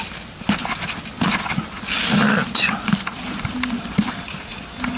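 Digging at a metal-detector target in forest soil: sharp knocks of the tool in the ground, the loudest about a second in, and a scraping rustle of earth. In the second half come short, steady, low beeps from the metal detector.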